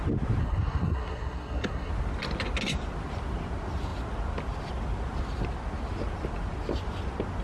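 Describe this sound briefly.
A frost-free sillcock being unscrewed from a house wall with Channellock pliers.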